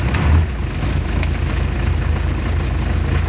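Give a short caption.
Scania CN113CLB city bus heard from inside the cabin.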